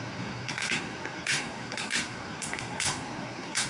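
Plastic back cover of an O+ 360 HD smartphone being pressed back onto the phone, its edge clips snapping into place in a string of about eight sharp, irregular clicks.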